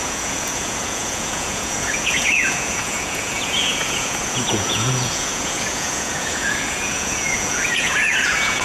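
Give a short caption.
Forest ambience: a steady high insect drone with scattered short animal calls.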